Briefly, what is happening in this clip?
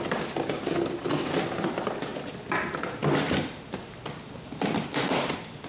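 Cardboard box being handled: tipped over, set down and its outer sleeve slid off the inner box, giving scattered knocks against the table and scraping rustles.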